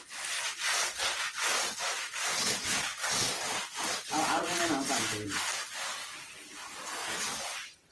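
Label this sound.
mud plastering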